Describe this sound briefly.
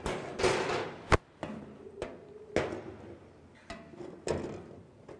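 Metal marking-out tools knocking and scraping on a steel plate lying on a steel workbench: several sharp knocks spread through.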